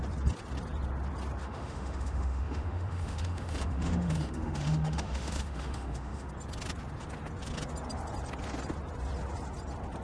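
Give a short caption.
Light, irregular clicks and knocks of things being handled, over a steady low rumble.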